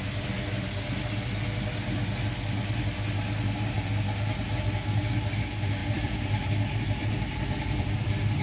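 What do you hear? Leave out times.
1966 Chevrolet Nova's engine idling steadily.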